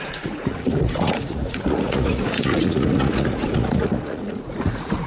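Canoe being worked past fallen logs: the hull knocks and scrapes against the wood in a run of irregular bumps, busiest in the middle of the stretch.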